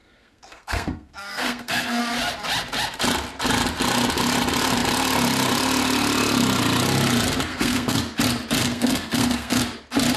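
Cordless combi drill driving a wood screw into a pine batten while left in hammer (percussion) mode, so it rattles as it turns. Starts about half a second in, runs steadily for several seconds, then goes in short bursts near the end as the screw is driven home.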